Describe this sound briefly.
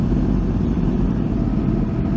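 Several sport motorcycles idling together, a steady low rumble.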